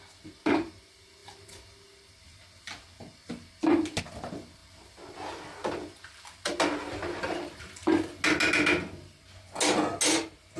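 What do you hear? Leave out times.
Aluminium pots, lids and cups clanking and clinking as they are handled and set down: a string of separate knocks, each with a short metallic ring.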